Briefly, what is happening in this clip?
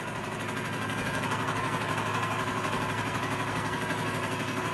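Rhombic-drive Stirling engine running steadily, a mechanical hum with a fast, even pulse.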